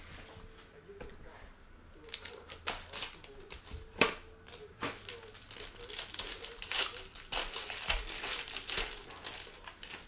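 Crinkling and tearing of plastic packaging: cellophane shrink wrap pulled off a hockey card box and crumpled in the hand, then the wrapper of the pack inside handled and torn open, in irregular crackles.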